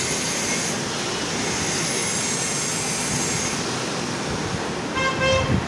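Steady background rumble and hiss, with a short high-pitched toot lasting about half a second about five seconds in.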